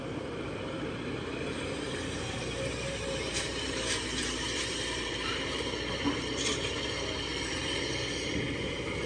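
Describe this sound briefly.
Kobelco SK200-8 hydraulic excavator's diesel engine running steadily under load as it digs soil.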